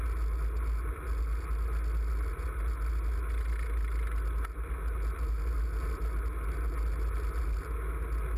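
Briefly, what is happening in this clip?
Wind buffeting the microphone of a camera on a moving road bicycle: a loud, steady, deep rumble.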